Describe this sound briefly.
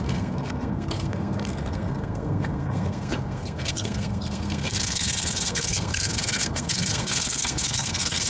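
Hand sanding of a carbon-fibre piece: sandpaper scrubbed back and forth in uneven stretches with short pauses.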